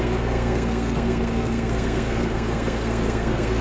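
The single-cylinder two-stroke engine of a Piaggio Vespacar P2, heard from inside the cab while driving, running with a steady drone. The engine is hot and struggling to pull.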